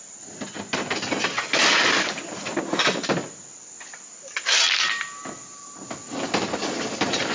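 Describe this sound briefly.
White rock being scraped and shifted in a pickup truck bed.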